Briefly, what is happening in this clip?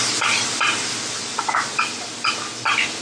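Yogurt-and-spice korma base frying in hot oil in a stainless steel pan: a sizzle that dies down, broken by irregular sharp pops and crackles as the wet sauce spits in the oil.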